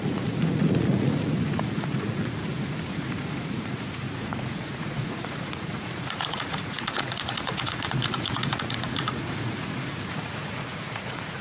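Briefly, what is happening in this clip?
Thunderstorm ambience.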